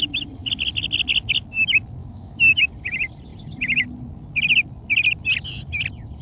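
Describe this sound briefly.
Small birds chirping: runs of short, repeated chirps.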